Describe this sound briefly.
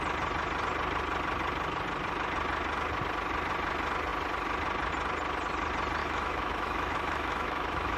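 Tractor engine running steadily.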